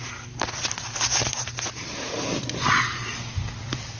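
Handling noise: scattered light clicks and rustles from hands and a handheld camera moving around wiring and plastic trim under a car's dashboard, the loudest rustle just before three seconds in, over a steady low hum.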